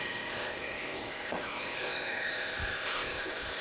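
Electric hair clippers buzzing faintly and steadily, with one sharp click about one and a half seconds in.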